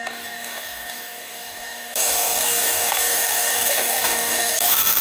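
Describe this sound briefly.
Hollow-chisel mortiser running with a steady motor hum while its square chisel bores into a hardwood block, with a few light knocks.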